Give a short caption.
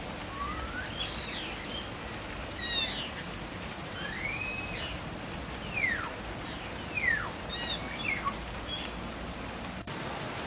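Birds calling with many short whistled notes, rising and falling, scattered throughout, over a steady hiss of rain.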